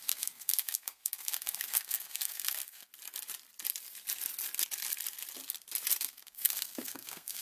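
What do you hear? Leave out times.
Plastic packaging crinkling and tearing as it is opened and handled, in a busy run of crackles with a few short pauses.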